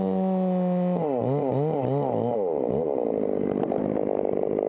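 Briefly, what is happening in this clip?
Stihl chainsaw at full throttle cutting through a eucalyptus (blue gum) trunk, its pitch sagging slightly now and then under load.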